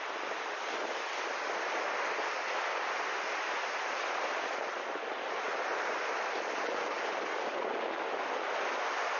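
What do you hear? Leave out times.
Sea surf on a beach.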